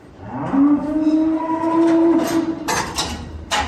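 A cow mooing once: one long call that rises in pitch at its start, holds steady for about two seconds, then drops away. A few sharp knocks follow near the end.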